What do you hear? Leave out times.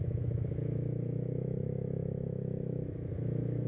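Motorcycle engine running while riding, its note dropping and picking up again several times as the rider changes throttle and gear.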